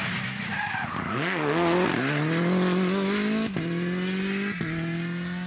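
Suzuki Swift R+ four-wheel-drive rally car accelerating along the road. The engine note rises, breaks off sharply twice as it changes gear, then holds steady and grows fainter near the end.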